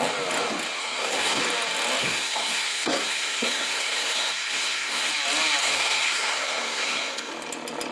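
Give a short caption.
Vacuum cleaner presented as a motor, running with an engine-like sound that is revved so its pitch rises and falls.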